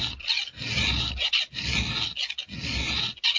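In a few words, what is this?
file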